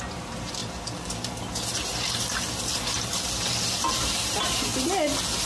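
Sliced beef frying at high heat in a pan on a gas hob, browning in its rendered fat. The glass lid comes off, the sizzling grows louder about one and a half seconds in, and a spatula stirs the meat with light clicks and scrapes against the pan.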